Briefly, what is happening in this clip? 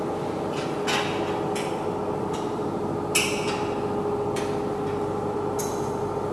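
Workshop noise: about a dozen sharp knocks at irregular intervals, typical of hammering during assembly work, over a steady machinery hum.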